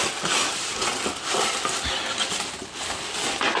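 Gift-bag tissue paper and plastic wrapping rustling and crinkling irregularly as a wrapped present is pulled out of the bag.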